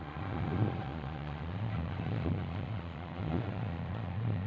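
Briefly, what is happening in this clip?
Engine of a moving vehicle droning steadily at road speed, with wind and road noise.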